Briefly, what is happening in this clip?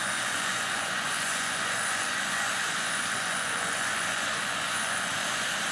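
Turbine-powered RC scale model of a Eurocopter H120 Colibri running on the ground.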